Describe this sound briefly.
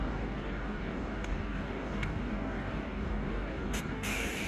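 Bombardier Guided Light Transit trolleybus running close by.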